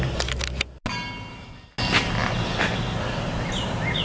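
A low steady hum with a few light clicks, cut off abruptly by a short quieter stretch. Then steady outdoor background noise, with small birds chirping near the end.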